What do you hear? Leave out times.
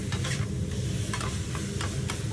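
Chopped chicken sizzling on a steel flat-top griddle.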